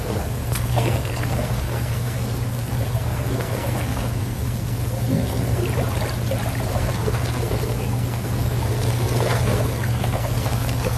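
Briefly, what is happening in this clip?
Seawater trickling and lapping among shore rocks, with scattered small ticks, over a steady low hum.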